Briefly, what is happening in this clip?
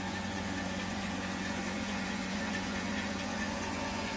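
Bandsaw running without cutting: a steady electric motor hum.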